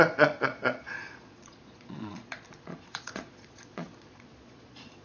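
A man's short burst of laughter, then the wet mouth sounds of eating king crab: chewing, lip smacks and fingers being sucked, with a handful of sharp clicks.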